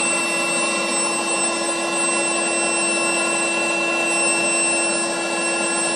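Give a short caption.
Einhell Pressito cordless hybrid compressor running steadily, blowing air through its wide hose into a latex balloon: an even motor whine with a steady hum and high tones that does not change as the balloon fills.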